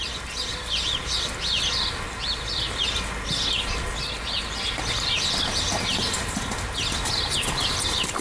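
Cremello Quarter Horse colt cantering under saddle on sandy dirt: soft rhythmic hoofbeats, with a steady run of high falling chirps over them. A few sharp knocks come near the end.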